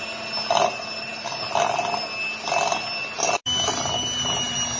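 Electric hand mixer running at steady speed with a high, even whine, its beaters whisking eggs and sugar in a glass bowl. The sound drops out for an instant about three and a half seconds in.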